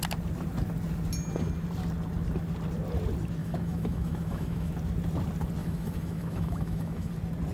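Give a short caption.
Boat engine running with a steady low hum.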